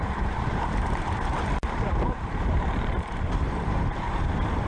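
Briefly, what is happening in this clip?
Wind rushing over the microphone of an action camera on a road bike at racing speed.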